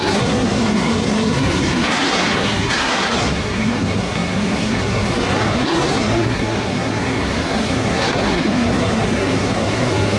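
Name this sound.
garbage truck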